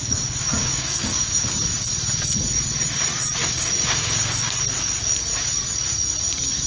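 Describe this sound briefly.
Night insects, crickets, chirping in a steady, fast-pulsing high trill, with a few faint clicks and rustles now and then.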